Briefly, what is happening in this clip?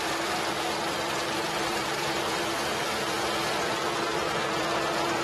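Iseki four-row combine harvester running as it cuts rice.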